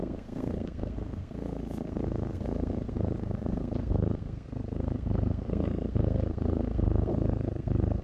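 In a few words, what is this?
kitten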